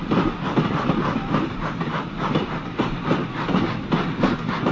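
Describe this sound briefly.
SECR 'D' class 4-4-0 steam locomotive No. 31577, a two-cylinder engine, pulling away with a train up a 1 in 200 rising gradient.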